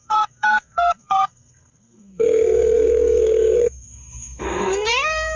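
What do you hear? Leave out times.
Ten quick telephone keypad beeps at changing pitches.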